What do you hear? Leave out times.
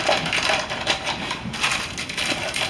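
Packaging rustling and crinkling with irregular small clicks as a pair of sunglasses and their case are handled and packed back up.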